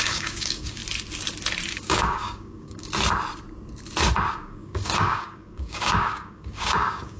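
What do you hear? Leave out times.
Dry onion skin being torn and peeled off by hand, papery tearing and crinkling.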